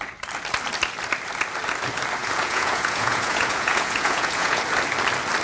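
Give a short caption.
Audience applauding, many hands clapping together.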